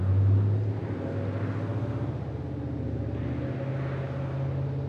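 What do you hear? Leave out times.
Road traffic.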